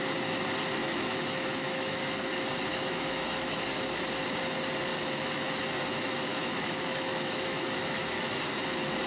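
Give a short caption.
Large electric-motor centrifugal blower fan running steadily on a 2.8 kW gasoline generator's power: rushing air with a steady whine.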